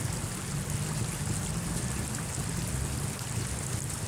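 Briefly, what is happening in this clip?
Steady rush of a shallow woodland stream, with a trials motorcycle engine running at low revs underneath and a few short throttle blips.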